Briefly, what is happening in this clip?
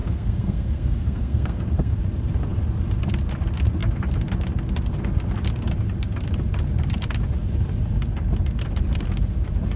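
VW T4 campervan driving on a wet road, heard from inside the cab: a steady low engine and road rumble.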